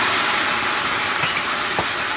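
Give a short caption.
Orange juice poured into a hot stainless steel pan of fried dried chiles, hissing and sizzling loudly as it hits the hot metal and flashes into steam. The hiss starts sharply and slowly fades.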